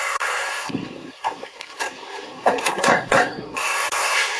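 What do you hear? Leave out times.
Woodland Mills HM130MAX portable bandsaw mill running.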